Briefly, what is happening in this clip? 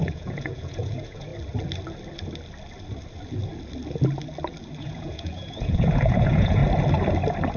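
Scuba diver breathing through a regulator underwater.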